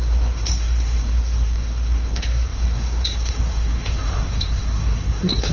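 Sparse faint clicks and ticks as a small black tightening knob is unscrewed from a steel resaw bar and its small parts are handled, over a low steady hum.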